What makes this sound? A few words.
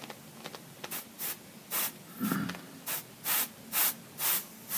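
airbrush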